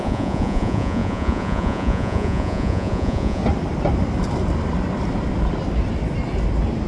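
City ambience heard on a walk: a steady low rumble, with a few short sharp clicks about three and a half seconds in.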